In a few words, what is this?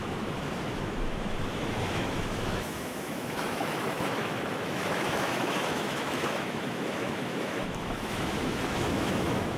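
waves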